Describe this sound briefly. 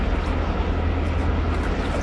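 Steady rush of a fast-flowing river over rocks and riffles, with a deep constant rumble underneath.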